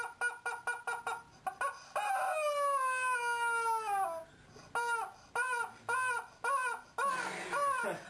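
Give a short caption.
Yellow screaming rubber chicken toy squeezed again and again.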